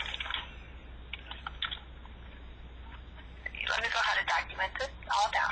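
Indistinct speech over a telephone call, in short bursts near the start and a louder stretch over the last two seconds.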